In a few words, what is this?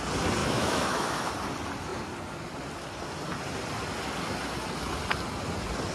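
ocean waves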